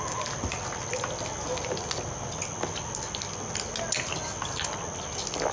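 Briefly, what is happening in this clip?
Wet mouth smacks, licking and sticky clicks of someone eating akpu (cassava fufu) and soup by hand, irregular and scattered over a low background hum.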